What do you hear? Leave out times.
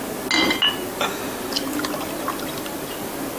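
A few sharp glass clinks, like bottles or glasses knocked on a table.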